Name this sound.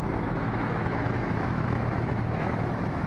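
road traffic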